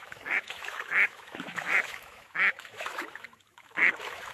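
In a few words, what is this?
duck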